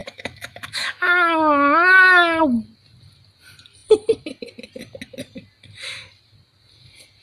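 Puppy whining: one long whine that rises and falls, then slides down at its end, about one and a half seconds in. Runs of short, quick pulses come before and after it.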